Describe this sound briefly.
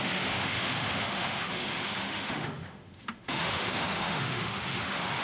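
Buckets of cold maple sap poured into the stainless steel pan of a wood-fired evaporator: four long splashing pours with short breaks between buckets.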